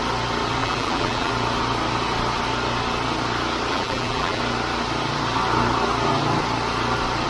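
Steady low drone of the concrete pump truck's engine running, with no distinct strokes or changes.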